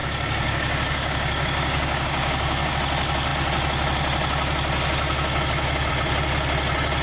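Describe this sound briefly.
Cummins truck diesel engine idling steadily, heard up close in the open engine bay.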